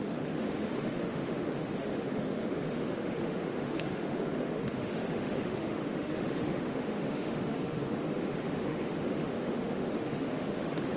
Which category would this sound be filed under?
Soundscapes > Nature